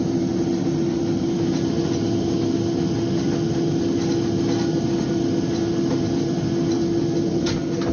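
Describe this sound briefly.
Steady machine hum from a running flywheel power press, with a few sharp metallic clicks and knocks scattered through it.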